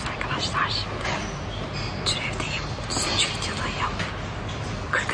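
A young woman whispering close to the microphone in short bursts of soft, hissy syllables, over a steady low hum.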